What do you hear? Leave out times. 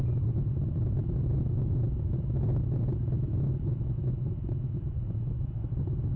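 Steady low outdoor rumble picked up by a webcam microphone.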